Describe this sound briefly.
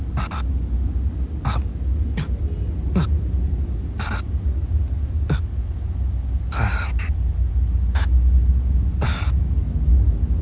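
A man breathing hard in distress, with about a dozen sharp, irregular gasps, sniffs and throaty sobs, over a low steady hum.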